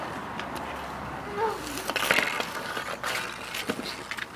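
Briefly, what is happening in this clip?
Hockey stick and puck or ball on pavement: irregular sharp clacks of stick strikes and shots.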